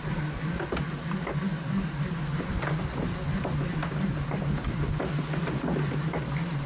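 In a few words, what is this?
boat engine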